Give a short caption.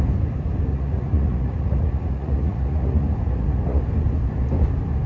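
Inside a Northern Ireland Railways Class 3000 diesel multiple unit running at speed: a steady low rumble of the train's running noise.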